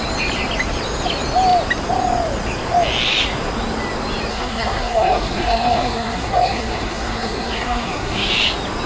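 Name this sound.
bird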